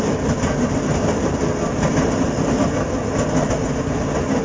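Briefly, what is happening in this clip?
Fairmont speeder car travelling along the rails, heard from inside its cab: a steady, loud running noise of the motor and wheels.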